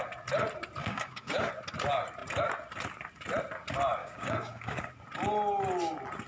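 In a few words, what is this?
drill commands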